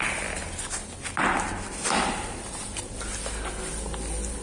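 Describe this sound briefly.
Punctured soft balls being pulled one by one off a board of upright nails: a scattered series of sharp clicks and knocks.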